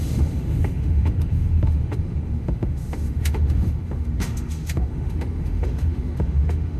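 Car driving on a road, heard from inside the cabin: a steady low rumble of engine and tyres, with scattered light clicks.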